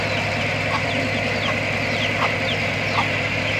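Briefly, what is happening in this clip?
Birds chirping in quick, short falling notes.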